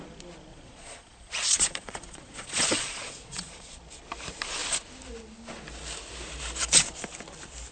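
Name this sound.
record sleeves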